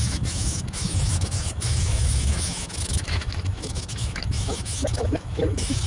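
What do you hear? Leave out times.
Aerosol can of spray adhesive hissing as it is sprayed onto a headliner backboard. It comes in long sprays with brief pauses.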